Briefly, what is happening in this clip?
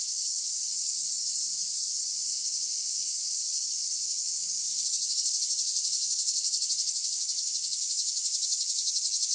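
Cicada singing: a steady, high-pitched, rapidly pulsing buzz.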